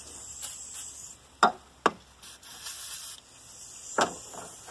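Aerosol can of carburetor cleaner hissing as it is sprayed into the engine to clean it out, stopping after about three seconds. Sharp knocks cut through it: two close together about a third of the way in and a louder one near the end.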